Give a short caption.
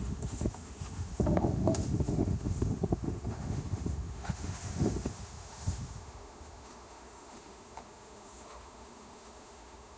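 Honeybees buzzing at an opened beehive, over irregular low rumbling surges and a few knocks as the hive's wooden covers are lifted off.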